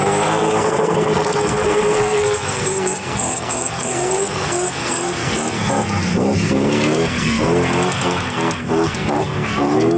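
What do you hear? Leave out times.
Car engine revved hard during a spinning display.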